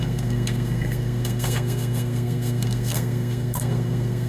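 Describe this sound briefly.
Scattered light clicks and taps of a center finder and marker being handled against a cast resin-and-burl bracelet blank while its centre is marked.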